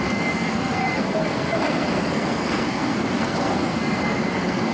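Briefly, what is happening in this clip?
Street ambience.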